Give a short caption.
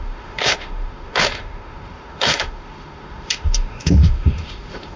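Scattered knocks and clunks of carpeted wooden drawer-system panels being handled and fitted into place.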